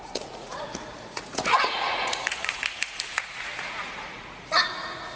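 Players' shouted calls in a large echoing sports hall, a short one after a second in and another near five seconds, with a quick run of sharp smacks, likely hand claps, in between and a few single knocks.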